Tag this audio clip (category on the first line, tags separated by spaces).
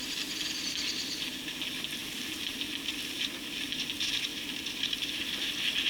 Soundscapes > Nature
natural-soundscape field-recording nature phenological-recording data-to-sound artistic-intervention soundscape alice-holt-forest weather-data